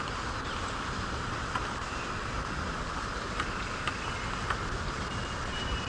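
Steady rushing of a flowing river mixed with wind buffeting the microphone, with a few faint clicks and short high chirps over it.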